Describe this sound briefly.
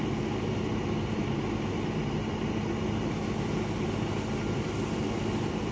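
Fire engine running steadily at the scene, a constant drone and hiss with a steady hum.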